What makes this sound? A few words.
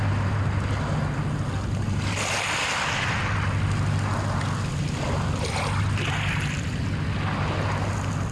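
sea waves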